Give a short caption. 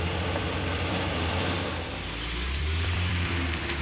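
Hino 500 dump truck's diesel engine pulling through mud as the truck drives slowly past.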